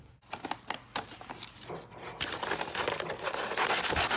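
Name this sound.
hand sanding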